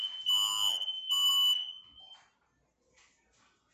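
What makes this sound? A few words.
smoke alarm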